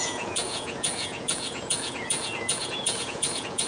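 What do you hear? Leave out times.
Small Wig-Wag model engine running slowly, just short of stalling under the load of a Baker fan.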